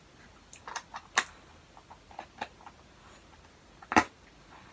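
A small plastic slime pot handled in the hands: a few faint clicks and taps, then one louder click about three and a half seconds in.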